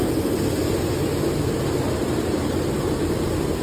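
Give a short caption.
Oat processing machinery running: an oat peeling line with vibrating sieve decks driven by electric vibration motors, giving a steady, even machine noise with no breaks.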